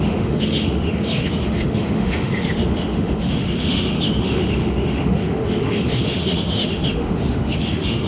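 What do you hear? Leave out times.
Small birds chirping busily and continuously over a steady low background hum of the surroundings.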